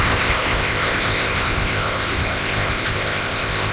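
A steady, even hiss of background noise with no distinct events in it.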